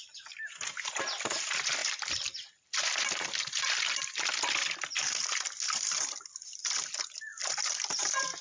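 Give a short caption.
Water sloshing and splashing in irregular bursts as a person standing in the water beside a wooden boat pulls and handles a wet fishing net. The bursts thin out into shorter splashes with quiet gaps in the later part.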